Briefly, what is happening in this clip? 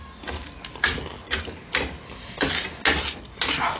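Close-up eating sounds: about ten sharp, irregular crunches and clicks from chewing crunchy sadheko chau chau and a fork on a plate.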